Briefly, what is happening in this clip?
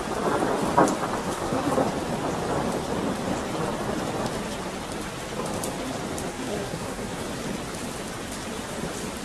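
Steady rain falling.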